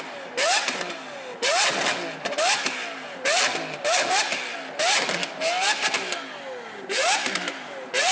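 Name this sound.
car engine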